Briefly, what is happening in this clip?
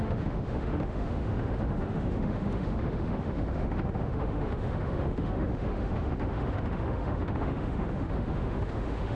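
Wind buffeting the microphone of a camera on a road bike moving at about 30–36 km/h: a loud, steady low rumble that runs without a break.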